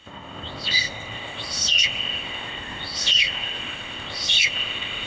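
A bird calling four times, about once a second, each a short whistled call that drops in pitch, over a steady background hiss.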